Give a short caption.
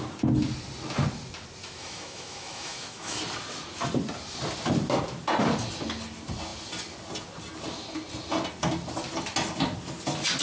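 Irregular knocks, clunks and light clatter of a benchtop machine being handled and shifted on a wooden workbench.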